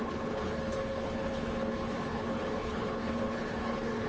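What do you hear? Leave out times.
Trolleybus running at a steady speed through the Tateyama Tunnel, heard from inside near the front: an even rush of tyre and running noise with a steady hum of several held tones from its electric drive.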